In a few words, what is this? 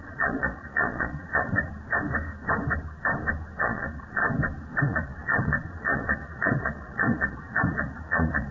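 steam engine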